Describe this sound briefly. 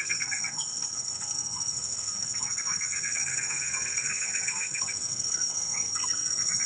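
Outdoor field ambience: a steady, high-pitched insect drone.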